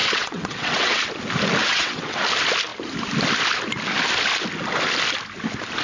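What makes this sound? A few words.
water sloshing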